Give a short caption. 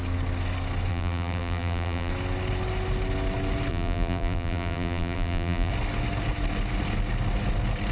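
Outboard motor driving a small boat at planing speed, with heavy wind rumble and water rush over the hull.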